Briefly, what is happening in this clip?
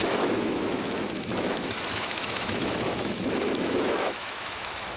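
Wind rushing over a helmet camera's microphone during a parachute descent under an open canopy.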